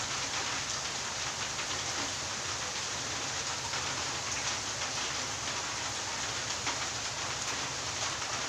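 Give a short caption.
Steady rain falling on a garden and a wet tiled porch floor: an even hiss that holds without let-up.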